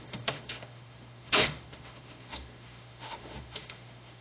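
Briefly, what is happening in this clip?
Hands working on a 3D printer's print head: scattered clicks, taps and rubbing as small metal and plastic parts and tools are handled and fitted together, over a steady low hum.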